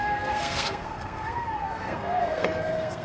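Drawn-out voice calls, whoops held on one pitch and a few gliding cries, over a steady outdoor hiss, with a short burst of hiss about half a second in.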